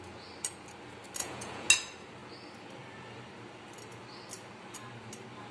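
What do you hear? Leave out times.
A steel spoon clinking against a bowl while scooping out a filling: a few sharp, briefly ringing clinks.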